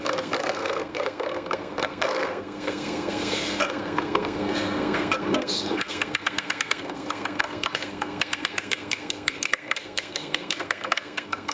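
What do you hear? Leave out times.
Quick plastic clicking of the toggle switches and knobs on a RadioLink drone radio transmitter as each one is flipped in a function test.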